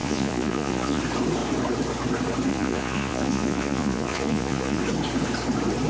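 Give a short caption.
Steady running and splashing water from an aquarium's circulation, with a low steady hum underneath.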